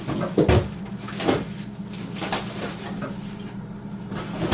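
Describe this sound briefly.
Kitchen cupboards and drawers being opened and shut while their contents are rummaged through, giving irregular knocks and clattering of pots and utensils. A steady low hum runs underneath.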